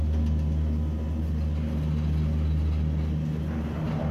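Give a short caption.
Doppelmayr cabriolet gondola terminal machinery running: a steady, loud low hum from the bullwheel and drive, with clatters as cabins pass through the turnaround.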